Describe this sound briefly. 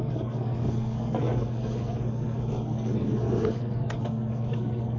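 Steady low hum, with a few faint clicks scattered through it.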